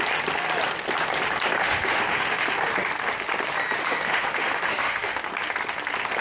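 Audience applauding: steady, dense clapping from a large seated crowd.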